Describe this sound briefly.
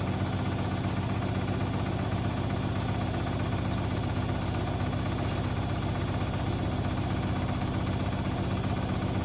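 Hotpoint Ultima WT741 washing machine running its final spin with a load of towels, the motor and drum giving a steady hum and vibration. The load is unbalanced and the drum's shock absorbers have come off.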